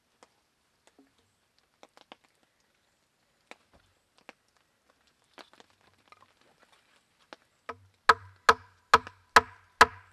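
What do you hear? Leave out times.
Batoning: a wooden baton strikes the spine of a knife to split a short round of wood.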